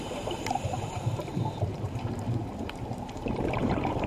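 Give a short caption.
Scuba diver breathing through a regulator, heard underwater through the camera housing.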